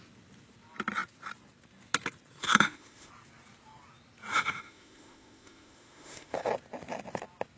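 Several short, faint rustles and scrapes, about five in all over a quiet background: handling noise from a handheld camera moving close around the engine bay.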